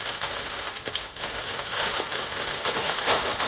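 A thin clear plastic clothing bag crinkling as it is handled and pulled open: a continuous run of fine, dense crackles.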